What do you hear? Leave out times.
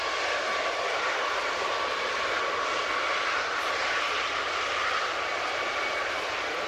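Antonov An-225 Mriya's six turbofan engines running at low power as the giant aircraft rolls past after landing.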